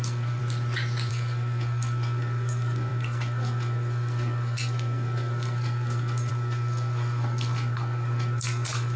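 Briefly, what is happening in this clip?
Wet eating sounds: fingers picking through vinegary raw fish (kinilaw) and chewing, with soft squishes and small clicks, over a loud steady low hum.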